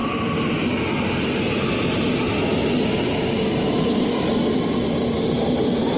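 Medellín Metro electric train running past alongside the platform: a steady rolling rumble of wheels on rail with a steady motor hum, growing slightly louder.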